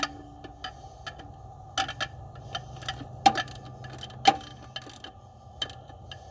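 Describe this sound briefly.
Ratchet wrench clicking in quick runs as bolts are run in under the hood.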